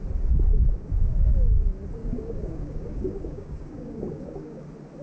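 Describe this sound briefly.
Sea water washing.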